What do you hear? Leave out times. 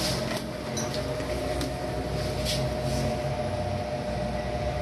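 A steady mechanical hum with a constant whine, like a room air conditioner or fan, with a few faint clicks.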